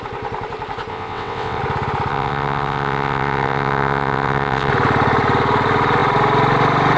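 Motorcycle engine running at low revs with an even thumping beat, getting steadily louder from about one and a half seconds in as the bike picks up speed.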